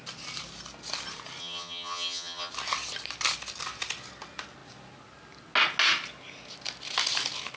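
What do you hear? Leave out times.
Folded paper chits shaken and stirred in a small glass bowl, rattling and clinking against the glass.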